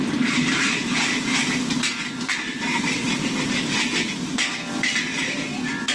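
Beaten eggs sizzling in a hot oiled wok, with a steel spatula scraping and knocking against the wok as they are scrambled. A steady low hum runs underneath.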